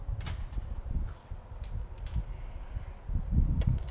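A few light, sharp metal clicks and clinks of hand tools and a removed engine main bearing cap being handled and set down on a workbench, over a low, uneven rumbling noise.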